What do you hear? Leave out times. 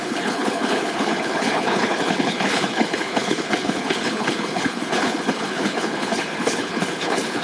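Freight train of railway tank cars rolling past close by: a steady rumble of wheels on rail with the clickety-clack of wheelsets crossing rail joints.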